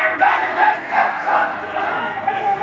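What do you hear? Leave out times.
A large marching crowd of men, many voices raised together without a break, as in a street procession calling out slogans.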